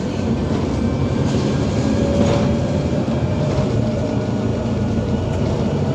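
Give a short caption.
Ride noise inside an Iveco Urbanway 18 GNV articulated natural-gas city bus under way.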